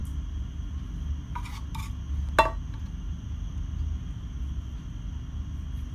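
A spoon scraping creamy filling out of a frying pan and knocking against the pan and a ceramic baking dish: two short scrapes, then one sharp clink about two and a half seconds in and a smaller one near the end. A steady low hum runs underneath.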